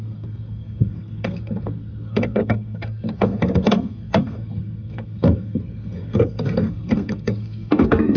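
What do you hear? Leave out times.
A combination wrench and tongue-and-groove pliers working a 9/16 bolt tight on a steel bracket.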